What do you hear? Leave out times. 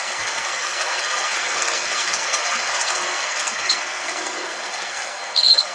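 Model train running on a layout's track.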